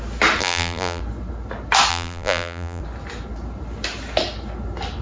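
A few light clicks and knocks, about five scattered through a quiet room, as an electric fan's power cord and plug are handled before being plugged in.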